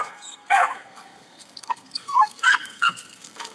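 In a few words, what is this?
dog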